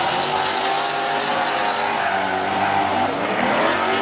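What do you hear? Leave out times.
Drift cars' engines revving up and down hard through slides, with tyres squealing as they spin and smoke.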